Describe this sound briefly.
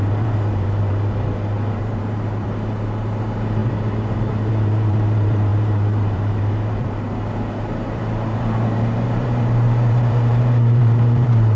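Opel Speedster Turbo's 2.0-litre turbocharged four-cylinder engine pulling through the gears, heard from just behind the seats with the top down.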